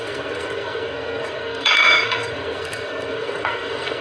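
Ceramic plate clattering against another dish or the counter, with a short ringing clink, about two seconds in; a lighter click follows near the end.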